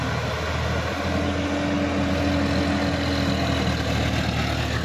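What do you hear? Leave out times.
Sonalika DI-50 RX tractor's diesel engine running steadily under load as it drags an implement through a flooded, muddy field.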